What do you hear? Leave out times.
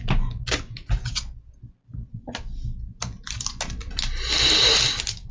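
Foil trading-card pack (2021 Panini Select UFC hobby pack) being handled and torn open: scattered crinkles and clicks.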